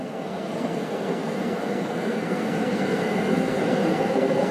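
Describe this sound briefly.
683-series limited express electric train running past close by.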